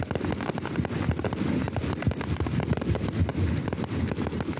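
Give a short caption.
Fireworks display: aerial shells bursting in a dense, unbroken barrage of bangs with no pauses between them.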